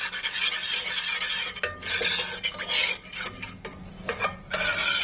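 Metal spoon stirring and scraping around a stainless steel saucepan, mixing potato starch into cold water, with a short pause about three and a half seconds in.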